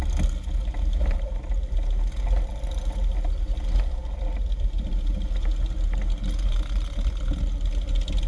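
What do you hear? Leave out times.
Many cruiser motorcycle engines running together in a pack, heard from one of the bikes, with a heavy, steady low rumble.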